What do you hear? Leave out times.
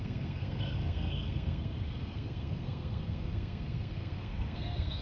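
Busy street traffic with vehicle horns tooting several times over people's voices.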